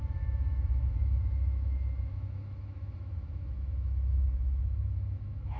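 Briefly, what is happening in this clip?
Wind buffeting a phone's microphone: a low rumble that swells and fades in gusts.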